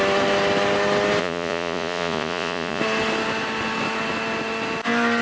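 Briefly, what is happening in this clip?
A sport motorcycle's engine running under way over the rush of wind on the helmet camera, its pitch rising slowly and steadily as the bike gathers speed.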